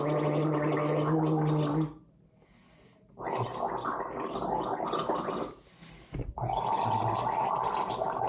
Sound effects > Objects / House appliances
HMNMisc-Samsung Galaxy Smartphone Gargles, Various, Spit into Sink, After Brushing Teeth Nicholas Judy TDC
Gargling and spitting in the sink at the end.
gargle, human, Phone-recording, sink, spit, voice